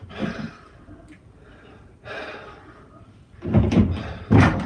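A man breathing heavily as he works, then a cluster of knocks and bumps about three and a half seconds in from handling parts on a plastic kayak.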